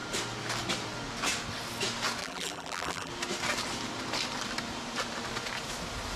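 Footsteps crunching on snow, an irregular series of short crunches, over a steady low hum; a louder low rumble builds near the end.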